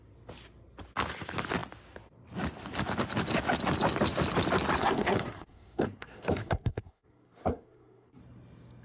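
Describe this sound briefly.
Rustling and clicking from clothes and a fabric bag being handled while packing.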